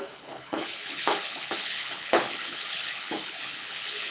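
Ginger-garlic paste and shallots sizzling in hot oil while a perforated metal ladle stirs them, scraping against the metal pan. The sizzle swells about a second in, and there are scrapes roughly once a second, one louder scrape partway through.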